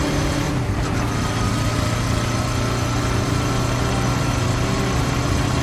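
Motorbike engine running steadily while riding, with rushing wind noise; the engine note drops a little about a second in.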